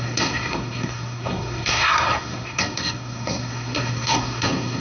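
Metal ladle stirring chunks of duck, potato and carrot in an aluminium wok, scraping and clanking against the pan at irregular moments, about every half second to second, with some clanks ringing briefly.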